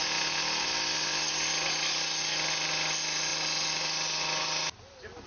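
Angle grinder cutting through the sheet-metal body of a crashed car, a loud steady whine that cuts off suddenly about four and a half seconds in.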